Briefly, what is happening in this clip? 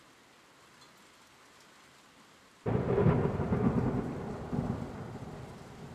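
Thunderstorm: steady rain with repeated thunderclaps and rumbles that begin abruptly.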